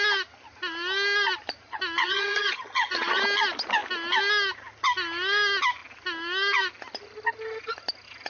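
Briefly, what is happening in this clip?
A bird repeats a nasal honking call in a steady series, each call arching up and falling in pitch. The calls grow louder and come a little faster through the series.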